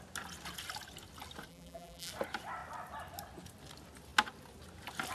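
Water dripping and splashing in a plastic bucket as scallions are rinsed and stripped by hand, with scattered light ticks and one sharp tap about four seconds in.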